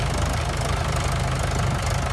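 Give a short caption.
Mahindra 575 DI tractor's four-cylinder diesel engine running steadily under load in low gear, with nobody at the wheel, as its rear tyres dig into the sandy slope.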